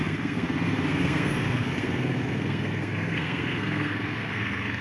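A vehicle engine idling steadily, a low rumble of rapid firing pulses that eases slightly near the end.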